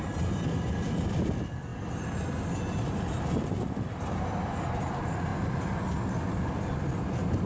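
Steady road and engine noise of a moving vehicle, heard from inside the cabin, with voices mixed in.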